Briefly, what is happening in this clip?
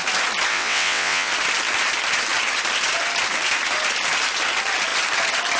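Live audience applauding steadily.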